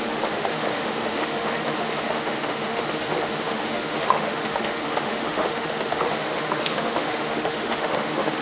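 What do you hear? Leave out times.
Water bubbling in an aquarium tank: a dense, continuous stream of small bubble pops over a steady low hum.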